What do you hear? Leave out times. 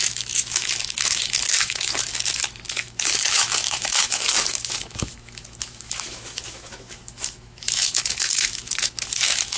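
Plastic trading-card pack wrappers crinkling and tearing in repeated irregular bursts as basketball card packs are torn open and handled.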